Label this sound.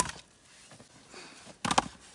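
wind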